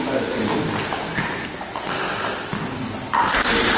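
Table tennis ball striking bat and table in light clicks as a point is played, then a sudden loud noisy burst about three seconds in as play quickens.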